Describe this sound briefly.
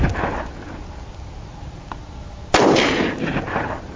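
Three 9mm pistol shots.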